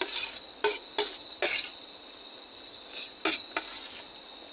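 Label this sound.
spoon and plate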